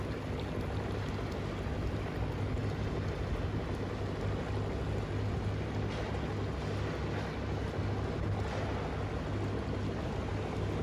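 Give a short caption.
Boat engine running steadily over water noise.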